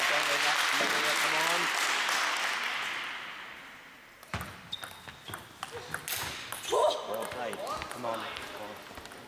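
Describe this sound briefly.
Table tennis ball clicking off bats and table: a few bounces.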